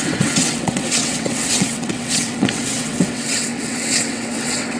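Footsteps climbing concrete steps, with the swish of nylon ski suits at each stride and a few light knocks.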